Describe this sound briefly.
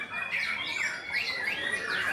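White-rumped shamas singing in a contest: a dense, continuous stream of rapid chirps, whistles and short glides, with several birds overlapping.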